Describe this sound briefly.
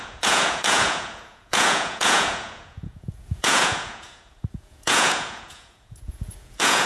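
Handgun shots fired indoors, about a dozen sharp reports, each ringing out in a long echo. The first few come in quick pairs.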